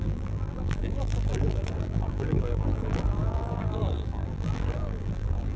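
Low, steady rumble of a boat on the water, with faint voices talking over it.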